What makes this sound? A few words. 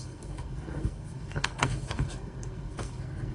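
photocard handling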